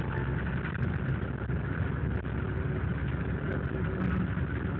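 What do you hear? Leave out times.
Running rumble of a moving vehicle.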